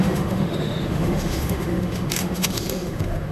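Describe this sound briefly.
Light clicks and small handling sounds from a hand moving small items, over a steady low hum.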